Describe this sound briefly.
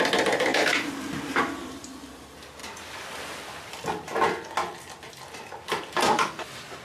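Hot water poured from an aluminium kettle into an aluminium camping mug, with metal clinks and knocks as the mug and kettle are handled and set down.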